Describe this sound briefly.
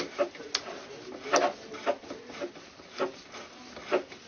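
Pliers clicking and scraping against metal parts of an aluminium LED street light housing as they grip and work pins or wires in it: a run of irregular sharp ticks.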